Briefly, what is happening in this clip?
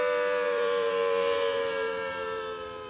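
Federal Signal Thunderbolt 1000T rotating outdoor warning siren winding down.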